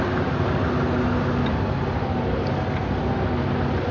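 A steady low engine drone with a constant hum and no change in pitch, with two or three faint ticks over it.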